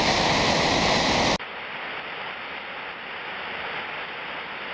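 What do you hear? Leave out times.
River water pouring over a dam spillway and crashing into whitewater below, a loud, steady rush.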